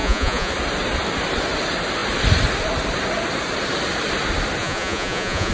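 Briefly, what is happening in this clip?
Wind blowing over the microphone outdoors.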